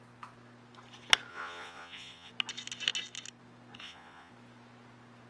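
Small plastic tubs and a utensil handled on a table: a sharp click about one and a half seconds in, then about two seconds of light clattering and scraping, and a softer knock near four seconds.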